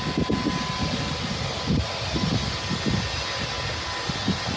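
Diesel locomotive running as it approaches slowly, its engine hum mixed with gusty wind buffeting the microphone.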